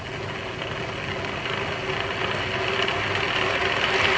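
OO gauge model diesel shunter's electric motor and gear drive running on rolling road rollers, steadily getting louder as it speeds up, with no buzz from the motor.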